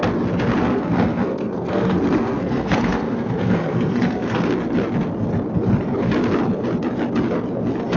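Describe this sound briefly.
Many distant fireworks going off at once across a city: a dense, unbroken crackle of bangs with no single burst standing out.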